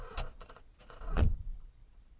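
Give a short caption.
A run of knocks and thumps from someone moving about at a door, with a few short squeaks between them.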